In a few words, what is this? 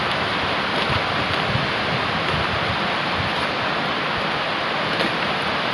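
birch bark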